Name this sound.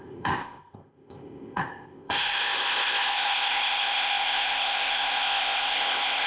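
angle grinder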